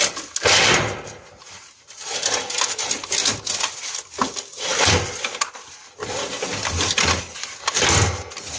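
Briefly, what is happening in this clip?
Flat steel coil spring of a roller-shutter pulley scraping and rubbing against the metal drum as it is wound in by hand, in irregular bursts with a few sharper clacks.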